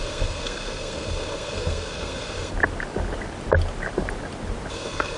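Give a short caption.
Underwater handling noise from a speargun-mounted camera: irregular knocks and clicks as the speargun, shaft and line are handled.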